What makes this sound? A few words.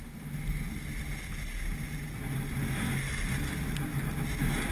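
wind noise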